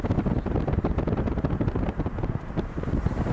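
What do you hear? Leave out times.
Wind buffeting the microphone of a moving car, a rough, gusty rush over low road noise.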